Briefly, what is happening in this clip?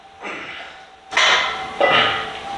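Loaded cambered barbell set down on and pressed off the steel safety bars of a power rack during pin presses, giving a few separate metal clanks and knocks.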